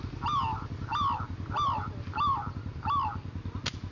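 A bird call, a short falling note repeated about twice a second, over a small engine running steadily underneath. A single sharp click near the end.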